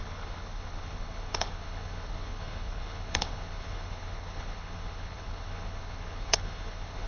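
Three separate clicks of a computer mouse button over a steady low hum.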